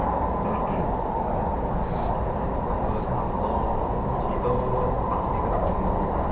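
Passenger train running along the track, heard from inside the carriage: a steady, even running noise, mostly low in pitch.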